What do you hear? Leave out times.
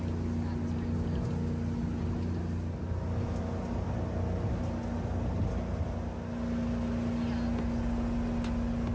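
Fishing boat's engine running under way, a steady drone heard from inside the boat's cabin.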